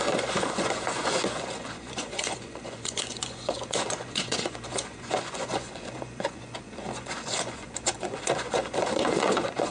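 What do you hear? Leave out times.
White posterboard being folded and creased by hand into a box: irregular papery rustles, crinkles and light taps as the sides are pushed up and the corner flaps pressed together.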